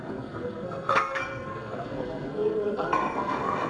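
Iron weight plates clinking as one is picked up and slid onto a barbell sleeve: two metal clanks, about a second in and about three seconds in, each leaving a short ringing tone.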